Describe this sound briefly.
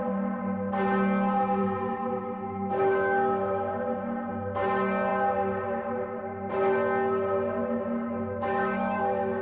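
Large bronze Grassmayr church bells swinging in the belfry, heard from inside the tower.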